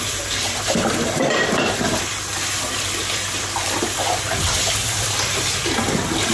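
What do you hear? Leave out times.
Washing up at a kitchen sink: dishes and cutlery clinking and clattering under a running tap.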